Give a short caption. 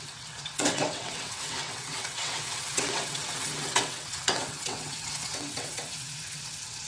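Nimki pastries deep-frying in hot oil: a steady sizzle with small pops, and a wire skimmer clicking against the metal pot as the pieces are stirred and lifted out.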